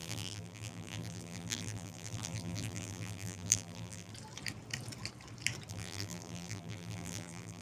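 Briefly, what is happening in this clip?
Several cats chewing scraps of raw meat: faint, scattered wet clicks and smacks of jaws and teeth.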